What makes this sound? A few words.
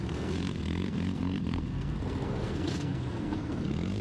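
ATV engine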